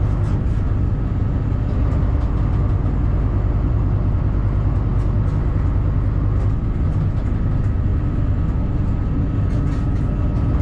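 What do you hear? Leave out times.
VT654 diesel railcar running steadily along the line, a dense low engine and running drone heard from the cab.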